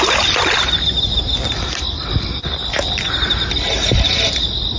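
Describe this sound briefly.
Water splashing in short irregular bursts as a large hooked softshell turtle struggles at the surface.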